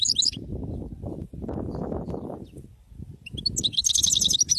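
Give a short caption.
European goldfinch singing two phrases of rapid, high, tinkling twitters.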